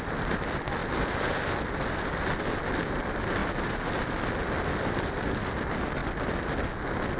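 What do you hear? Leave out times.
Strong wind blowing across the microphone: a loud, steady, deep rushing noise with no tones in it.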